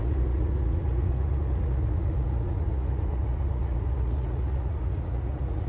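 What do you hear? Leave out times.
Steady low rumble of a moving vehicle's engine and tyres, heard from inside the cab.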